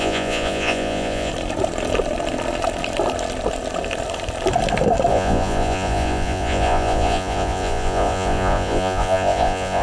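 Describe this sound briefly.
Underwater sound picked up by a GoPro in its waterproof housing: muffled water noise with a steady low hum that shifts and drops out now and then.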